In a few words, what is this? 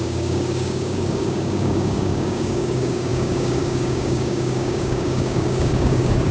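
outboard motor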